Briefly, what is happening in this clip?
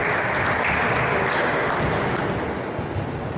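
Indoor basketball game: a basketball bouncing on a hardwood court, with sneakers squeaking and players' voices echoing around a large sports hall.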